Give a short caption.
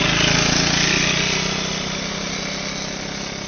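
A motorbike passing close by.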